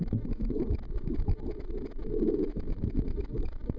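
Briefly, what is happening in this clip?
Muffled, low water noise heard through a camera held underwater, swelling and easing unevenly, with a few faint clicks.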